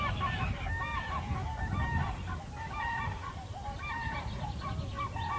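Several large waterbirds calling together: a loose chorus of short honking calls at different pitches, several a second, that thins out and stops near the end. A steady low rumble runs underneath.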